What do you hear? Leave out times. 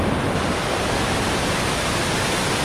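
Floodwater spilling over a dam's spillway: a steady, loud rush of white water pouring over the crest and churning in the river below.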